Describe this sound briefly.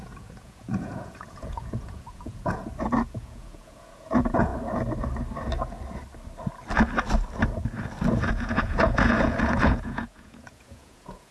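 Underwater sound of a band-powered carbon speargun (arbalete) heard through the gun-mounted camera: bursts of clicking and knocking in the water.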